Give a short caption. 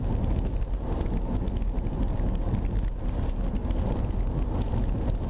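Steady cabin noise of a car driving on wet roads in heavy rain: tyre and road rumble with rain on the car body.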